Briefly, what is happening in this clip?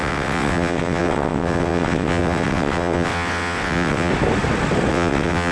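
Heavy diesel vehicles idling with a steady low hum under road noise.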